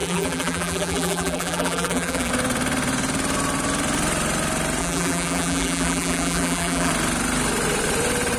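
Single-cylinder Lombardini 510 diesel engine of a two-wheel tractor running steadily under way, with a rapid hard knocking beat and engine speed wavering slightly.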